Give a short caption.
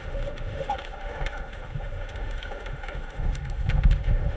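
Muffled underwater sound through a camera housing: a constant low rumble of moving water with faint scattered clicks, under a steady droning hum.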